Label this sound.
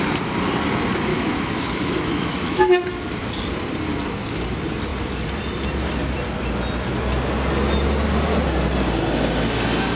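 traffic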